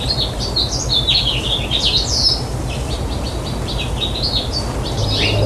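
Small songbirds chirping in quick, short notes of varying pitch, busiest around the middle, over a steady low background rumble; a low hum comes in near the end.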